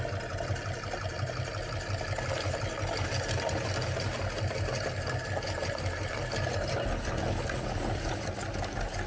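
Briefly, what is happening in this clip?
Motor-driven metal meat grinder running steadily while it crunches hard cookies into crumbs, a continuous dense rattle with a few sharper cracks.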